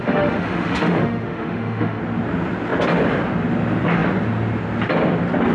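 Hand-fed sheet die-cutting machine running: a steady motor hum under a sharp clack about every two seconds, with a softer knock between each pair.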